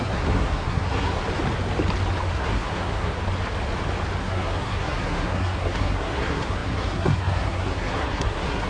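Steady wind and small waves lapping against the hull of a small open boat, over a low steady rumble.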